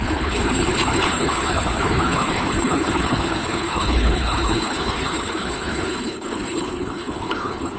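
V-cone powder blender running: its stainless steel V-shaped vessel tumbles, driven by an electric motor through a belt and worm-gear reducer, with a steady mechanical running noise and a couple of faint clicks.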